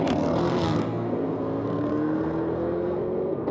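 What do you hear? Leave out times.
Two cars launching in a dig race and accelerating hard away.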